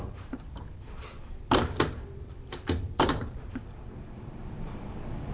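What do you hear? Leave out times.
Irregular metallic clicks and knocks from a breaker bar on the flywheel nut as the crankshaft of a Kawasaki KX250 two-stroke single is rolled back and forth by hand, squashing solder between the piston and the cylinder head.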